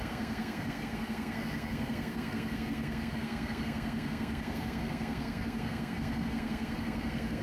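Diesel engine of a standing passenger train idling: a steady drone with a constant low hum.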